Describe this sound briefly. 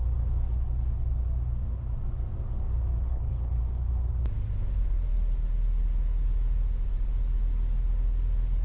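Steady low rumble of a moving double-decker bus's engine and tyres, heard from inside on the top deck.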